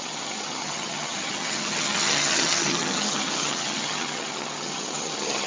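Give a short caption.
Road and traffic noise from a moving vehicle.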